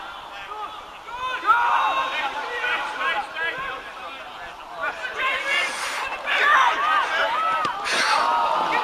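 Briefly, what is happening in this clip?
Indistinct men's voices of footballers and spectators shouting and calling over one another.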